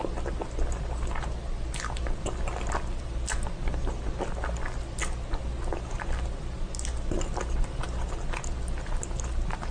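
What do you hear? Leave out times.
Close-miked eating of spicy cold noodles in a thick chili sauce.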